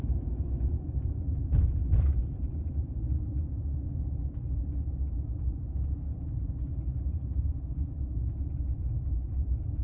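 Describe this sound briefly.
Steady low rumble of a camper van driving, tyre and engine noise heard from inside the cab.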